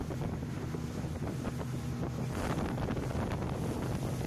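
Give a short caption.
Motorboat running fast on open sea: a steady engine drone under the rush of its wake and spray, with wind buffeting the microphone.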